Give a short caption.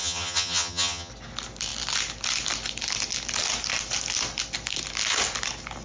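Foil trading-card pack wrappers crinkling and tearing as a pack of football cards is ripped open by hand, with sharp crackles throughout.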